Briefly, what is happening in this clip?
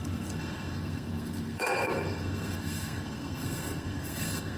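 Hands mixing and kneading flour dough in a glass bowl.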